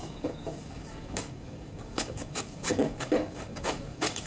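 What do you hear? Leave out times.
A kitchen knife peeling the skin off an eggplant over a plastic cutting board: scattered scrapes, clicks and light knocks of the blade and the vegetable.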